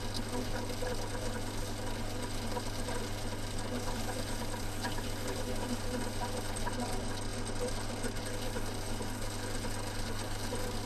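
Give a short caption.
Small belt-driven lathe running steadily at a low pulley speed with the chisel handle spinning in its chuck, a steady motor hum with a strong low drone.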